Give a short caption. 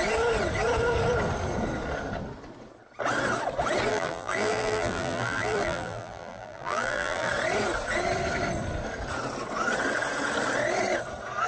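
Traxxas Unlimited Desert Racer RC truck's brushless electric motor and geared drivetrain whining from on board, the pitch sweeping up and down with the throttle.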